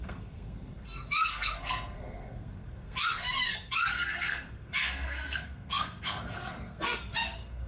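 Border collie puppies yipping and barking: a run of short high-pitched yips in several quick clusters.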